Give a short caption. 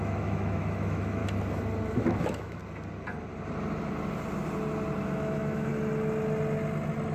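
Tracked excavator's diesel engine running steadily, with a higher whine that comes and goes as it works.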